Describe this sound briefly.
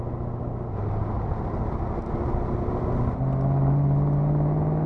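Mercedes-AMG SL 55's twin-turbo V8 exhaust while driving.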